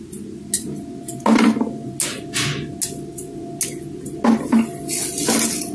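Scattered clicks and light knocks of olives and a knife being handled as olives are scored and dropped into a plastic jar, with a brief rustle of a plastic bag about five seconds in.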